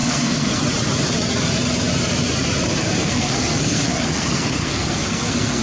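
Steady low hum of an engine running, under a constant background hiss.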